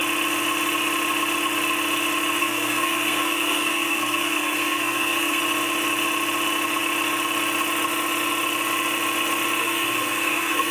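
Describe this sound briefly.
Campbell Hausfeld 60-gallon air compressor running steadily, its twin-piston pump and 3.2 hp 240-volt motor building tank pressure toward the 135 psi shutoff.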